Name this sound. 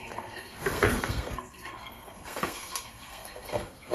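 kitten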